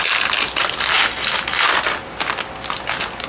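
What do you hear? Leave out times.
A foil hockey card pack being torn open and crinkled by hand.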